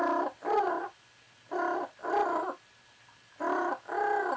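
A man vocally imitating the Skype calling tone: three pairs of two-note 'boop boop' hums, evenly spaced.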